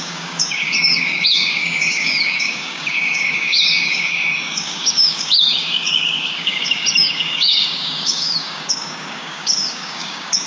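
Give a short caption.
Birds chirping.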